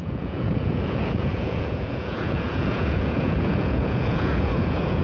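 Wind rushing over the microphone of a moving motorcycle, steady and loud, with low engine and road noise underneath.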